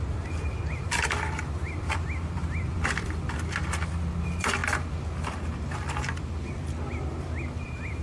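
A puppy nosing and pawing at a shallow metal tray on concrete: a few sharp clicks and light clatters, the loudest about halfway through, over a steady low hum, with short bird chirps in the background.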